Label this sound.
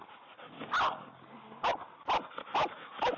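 dog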